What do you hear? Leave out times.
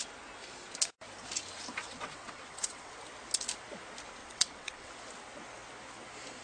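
Dry sticks cracking and snapping as they are broken by hand for firewood: a scattered string of short, sharp cracks.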